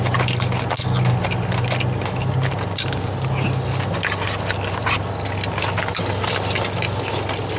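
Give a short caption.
A person chewing a mouthful of grilled steak, a little tough.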